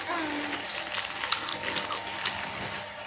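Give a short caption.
Close-miked eating: chewing and crunching mouthfuls of asinan sayur (vegetable salad in chili sauce) with crackers, with scattered sharp clicks of a metal spoon against a plastic bowl.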